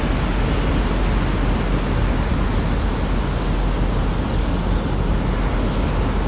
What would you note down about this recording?
binaural walk on the beach in Matosinhos